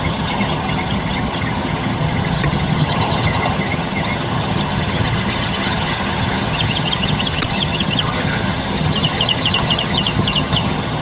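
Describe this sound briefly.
Golf club striking balls on chip and pitch shots: five sharp clicks spread out, two of them much louder. A bird sings repeated rapid high trills throughout, over steady outdoor background noise.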